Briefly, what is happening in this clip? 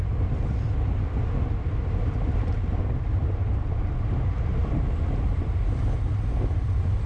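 Heavy, steady wind buffeting on the microphone of a camera carried by a bicycle racer riding at speed: a constant low rumble with no let-up.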